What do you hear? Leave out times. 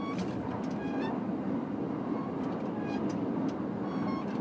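Steady running noise aboard a Kintetsu 3220 series electric train, a constant rumble with scattered sharp clicks.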